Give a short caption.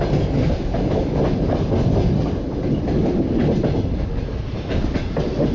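Passenger train car running at speed, its wheels clicking and clattering over the track over a steady rumble of rolling noise.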